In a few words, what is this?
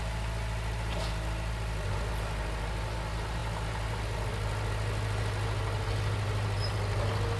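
diesel engine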